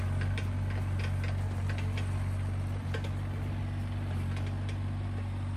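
Excavator's diesel engine running steadily with a deep hum, with scattered light clicks and clinks over it.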